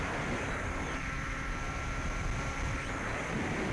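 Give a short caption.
Bixler 2 model plane's NTM 1400kv brushless outrunner motor and 9x6 propeller running in flight: a steady electric whine over heavy wind rush on the onboard camera's microphone.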